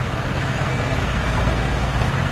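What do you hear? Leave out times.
Heavy diesel engine idling with a steady low drone.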